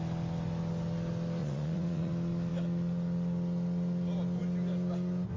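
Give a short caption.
Skoda Felicia 1.3 MPi four-cylinder engine, heard from inside the cabin while driving.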